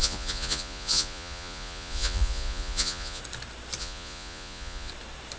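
Typing on a computer keyboard: irregular keystrokes in short runs, with a dull thump about two and a half seconds in.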